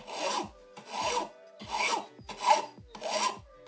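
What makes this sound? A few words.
metal file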